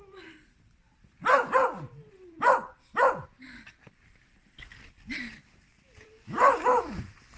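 A dog barking excitedly: about seven sharp barks, singly and in pairs, with a falling whine near the start.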